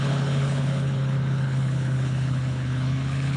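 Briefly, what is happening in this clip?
Light bush plane's piston engine and propeller running at changing throttle.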